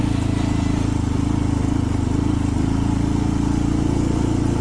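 Single-cylinder motorcycle engine running at a steady pace, heard from on board while riding a dirt track.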